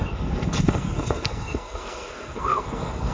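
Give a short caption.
Mountain bike riding down a rough trail: tyres running over dirt and rock.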